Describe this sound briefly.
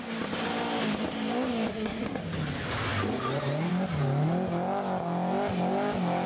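Rally car engines revving hard and changing gear, the pitch climbing and dropping again and again as the cars pass.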